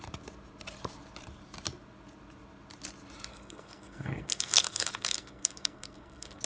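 Foil wrapper of a Pokémon TCG booster pack crinkling and tearing as it is opened by hand, starting about four seconds in. Before that, soft clicks and rustles of cards being handled.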